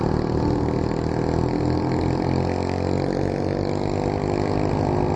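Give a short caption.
Motorcycle engine running on the move, its pitch rising and falling with the throttle.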